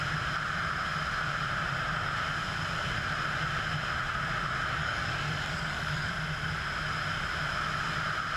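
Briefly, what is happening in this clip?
Steady rushing wind noise of wingsuit freefall over a body-mounted camera, loud and unbroken.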